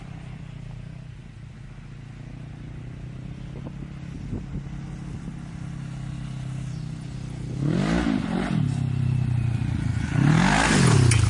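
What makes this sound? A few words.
quad engine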